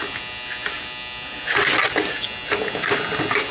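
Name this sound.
metal tools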